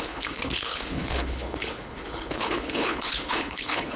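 Close-miked eating of fried chicken wings: bites, crunching and wet chewing clicks, with a louder crunch about half a second in.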